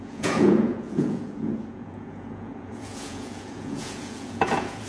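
A drinking glass being handled: a few knocks, the loudest about half a second in, and a sharp glass clink near the end as it is set down.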